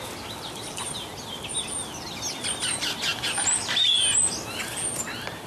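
Several birds chirping and calling: many short, high chirps and quick sweeping notes, busier from about a second in, with the loudest calls about four seconds in, over faint outdoor background hiss.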